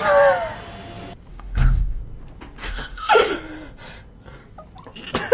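A man's breathless laughter: high, wheezing squeals and gasps in three main bursts, with a low thump about two seconds in.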